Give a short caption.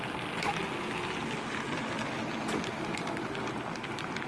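Sn2½ model steam locomotive and train running along the track, a steady whir from its small electric motor with occasional clicks from the wheels.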